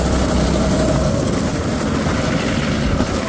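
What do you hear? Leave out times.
Predator 6.5 hp single-cylinder engine of a drift trike running under way.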